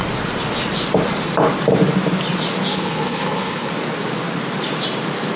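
Three light clicks from small carburetor parts being handled, a little over half a second in, the middle one the loudest, over a faint steady hum.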